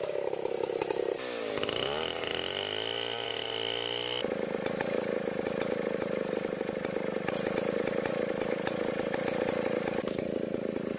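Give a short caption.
Two-stroke chainsaw working on a walnut root ball.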